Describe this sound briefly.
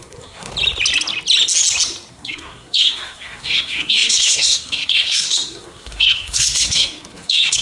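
A flock of budgerigars chirping and chattering while feeding at a seed dish, in quick bursts of sharp high chirps.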